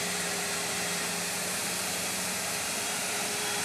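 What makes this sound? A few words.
vacuum cleaner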